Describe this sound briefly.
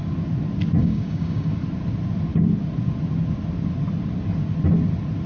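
Aerial fireworks shells bursting: about six sharp booms at uneven intervals over a steady low rumble.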